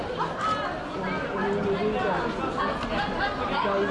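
Chatter of a crowd of schoolchildren: many voices talking at once and overlapping, none standing out.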